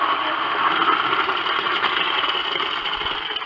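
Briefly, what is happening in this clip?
Cooked seeds and their cooking water poured from a large metal pot into a plastic bucket.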